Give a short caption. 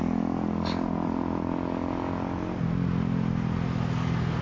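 Road traffic going by.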